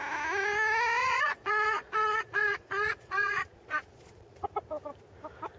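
Polish cockerel calling: one long rising note, then a run of about six short, evenly repeated notes, followed by a few soft, quick clucks near the end.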